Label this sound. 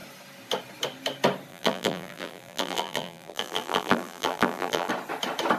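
miter saw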